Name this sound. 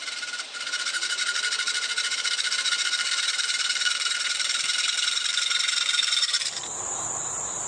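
hand saw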